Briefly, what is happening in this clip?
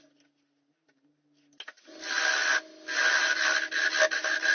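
Wood lathe spinning a small wooden box blank while a hand-held turning chisel cuts it, a steady scraping hiss over the lathe's hum. It comes in five separate stretches broken by dead silences.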